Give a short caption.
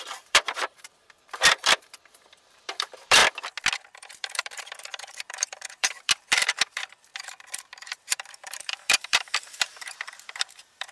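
Pallet-wood boards clattering and knocking against each other and the workbench as they are handled.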